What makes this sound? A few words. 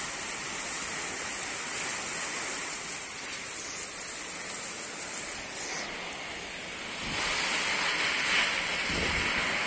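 rainstorm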